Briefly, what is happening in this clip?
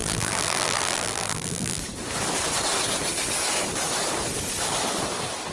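Wind buffeting the microphone of a skier's camera, over the hiss and scrape of skis on packed, chopped-up snow.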